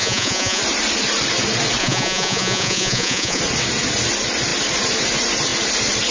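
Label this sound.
tap water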